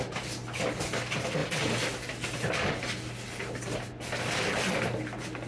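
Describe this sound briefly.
Brown paper grocery bags rustling and crinkling as they are handled and set on a countertop, with scattered knocks and thumps.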